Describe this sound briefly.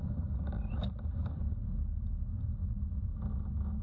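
Mustang II's single piston engine and propeller running at low power during the landing rollout and taxi, heard inside the cockpit as a loud, steady drone with low rumble.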